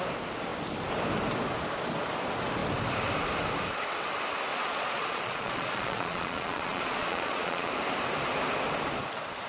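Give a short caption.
Heavy rain pouring down hard in a severe thunderstorm, a loud steady hiss.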